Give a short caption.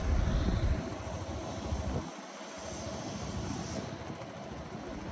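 Road and traffic noise heard from a moving vehicle, with heavy wind rumble on the microphone.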